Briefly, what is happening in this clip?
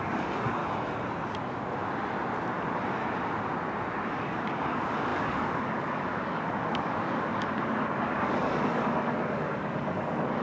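Jet aircraft engines running on an airfield: a steady rush of engine noise.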